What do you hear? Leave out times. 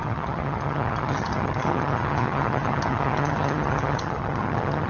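Shattered tempered-glass table top, its broken pieces still cracking: many small, sharp, irregular clicks and ticks as stress keeps releasing in the fragments. A steady low background rumble runs beneath them.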